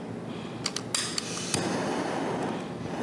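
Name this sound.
blowtorch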